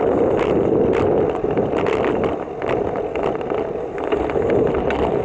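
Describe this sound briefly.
Muffled road and wind noise of a bicycle in motion, picked up by a bike-mounted camera, with scattered sharp clicks and rattles from bumps in the pavement.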